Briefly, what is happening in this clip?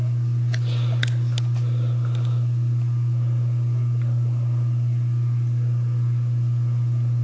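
Ceiling fan running with a steady low electrical hum from its motor, with a few faint clicks here and there.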